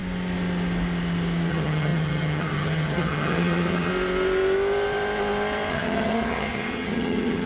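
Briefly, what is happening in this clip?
Yamaha YZF-R1 (2004–2006) 998 cc inline-four engine running under throttle while riding, with wind rushing over the microphone.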